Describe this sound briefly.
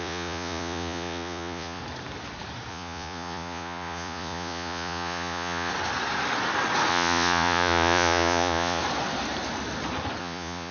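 Car traffic on a rain-wet street: a steady low rumble of engines and tyres.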